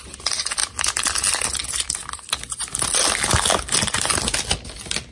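Foil wrapper of a Topps baseball card pack being torn open and crinkled by hand, a dense crackling run of about five seconds.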